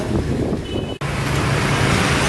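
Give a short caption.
Steady low rumble of street noise with a faint hum.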